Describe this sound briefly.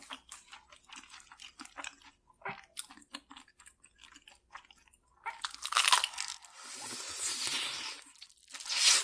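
Close-miked wet chewing and crunching of spicy marinated raw crab and rice, with many small clicks and a few louder drawn-out bursts.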